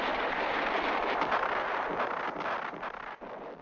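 A dense rushing noise with scattered crackles, the soundtrack of a battle scene, fading out over the last second.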